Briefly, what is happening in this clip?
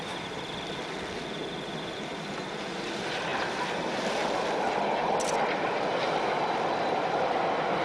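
NZR KA class steam locomotive KA 945 working hard as it hauls its train along the line, with exhaust and the noise of wheels on rail.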